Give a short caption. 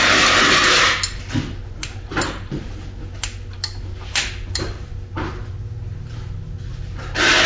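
Hand tools and metal parts being worked during front-end disassembly: a run of irregular clicks and knocks.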